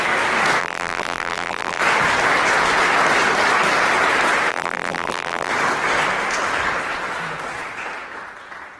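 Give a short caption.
Audience applause, a dense patter of many clapping hands that starts suddenly, holds steady.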